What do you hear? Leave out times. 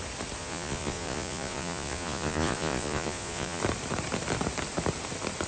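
Heavy downpour.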